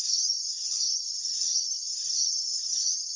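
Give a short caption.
Loud chorus of forest insects.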